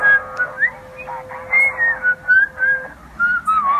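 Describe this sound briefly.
CB radio traffic coming through a Tecsun PL-660 receiver's speaker: someone whistles a wavering, gliding tune over the channel, with garbled voice underneath.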